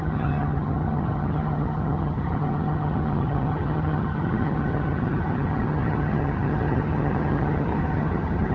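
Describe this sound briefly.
Pakistan Railways GEU-20 diesel-electric locomotive running as it pulls out with its train, a steady engine rumble with a faint whine on top, growing a little louder as the locomotive passes.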